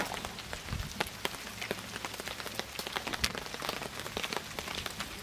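Popcorn kernels popping inside a foil pan over a wood campfire: many quick, irregular pops that run together into a rain-like patter, with the fire crackling underneath.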